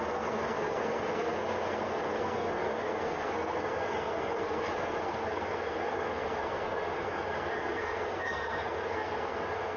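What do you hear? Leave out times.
Broad-gauge LHB passenger coaches rolling slowly over curved track, a continuous wheel-on-rail rumble carrying a steady high squeal from the wheels on the curve. The sound slowly fades as the rear of the train passes.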